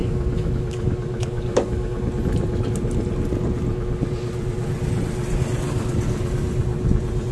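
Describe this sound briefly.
A steady low mechanical rumble with a constant hum over it, and a few light clicks.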